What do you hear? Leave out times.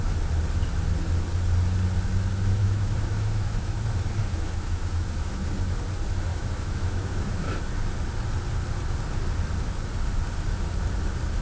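A steady low rumble that holds unchanged throughout.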